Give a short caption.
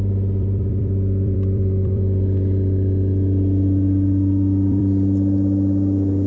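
Toyota Camry wagon engine being started.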